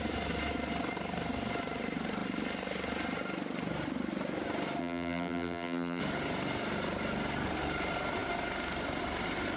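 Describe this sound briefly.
Aérospatiale helicopter flying low past, loud and steady, with the even whine of its turbines over the noise of the rotor.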